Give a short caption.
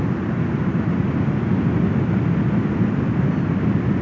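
Ocean surf breaking along a wide sandy beach: a steady, even roar with no single wave standing out.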